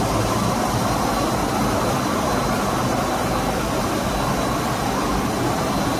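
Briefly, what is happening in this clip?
Steady, even noise of industrial plant machinery running, with a faint high whine held throughout.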